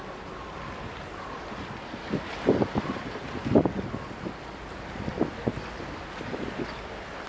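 Wind rushing steadily over the microphone on a ship's deck, with a cluster of dull, irregular thumps between about two and six and a half seconds in, the loudest about three and a half seconds in.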